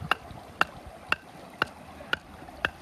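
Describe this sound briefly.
A piece of wood knocking a bamboo stake into a canal bed.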